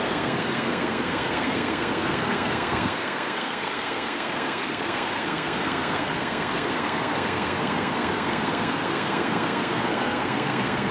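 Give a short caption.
Steady rushing hiss of outdoor background noise, with no distinct events.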